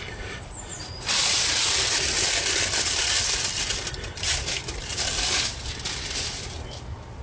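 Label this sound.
foil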